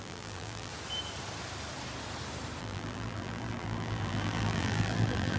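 Motor scooters approaching, their engines growing steadily louder toward the end over a constant background hiss.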